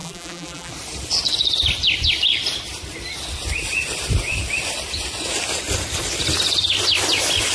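Small songbird singing faintly in two quick phrases of rapid, high chirping notes, one about a second in and another near the end.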